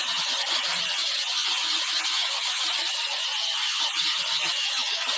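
Large toy remote-control helicopter with a built-in gyro in flight, its electric motor and spinning rotors giving a steady, high-pitched buzz.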